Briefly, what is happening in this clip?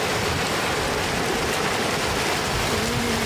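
Shallow floodwater rushing in a sheet across a paved road, a steady splashing flow.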